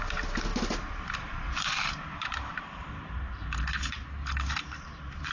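Handling noise of a small diecast toy bus turned over in the hands: scattered light clicks and taps with a couple of brief rubbing scrapes.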